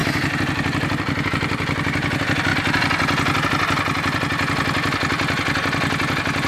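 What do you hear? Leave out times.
2016 Ducati Hypermotard 821's 821 cc L-twin engine idling steadily with a lumpy beat.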